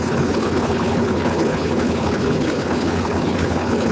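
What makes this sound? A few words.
race car engine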